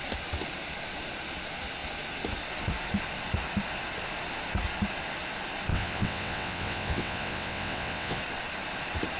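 Steady background hiss with a cluster of soft low thumps from keyboard presses, including the spacebar, and mouse clicks, about eight of them between two and a half and six and a half seconds in.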